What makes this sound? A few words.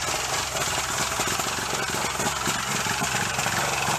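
outboard motor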